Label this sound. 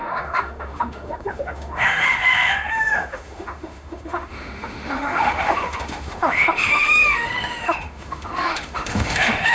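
chicken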